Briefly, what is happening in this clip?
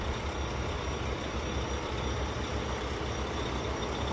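Steady truck engine rumble running without a break.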